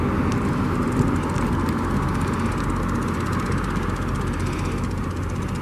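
Steady outdoor rumble: an even, unbroken mix of low hum and wide noise, with no distinct events.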